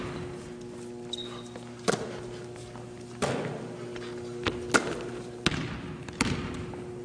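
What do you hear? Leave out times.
A basketball thudding on a hardwood gym floor: about eight sharp hits at uneven intervals, each echoing around the hall, over a steady low hum.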